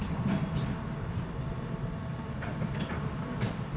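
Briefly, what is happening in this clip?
SANY crawler excavator's diesel engine running under load as it digs wet soil.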